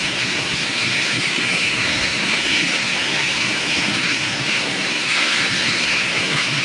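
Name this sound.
background noise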